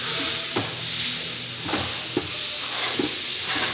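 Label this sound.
plaster scraping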